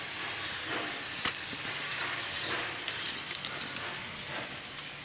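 Birds in a pigeon loft: short, high chirps, several of them in the second half, over faint rustling with a few light clicks.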